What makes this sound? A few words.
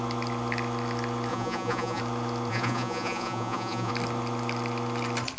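espresso machine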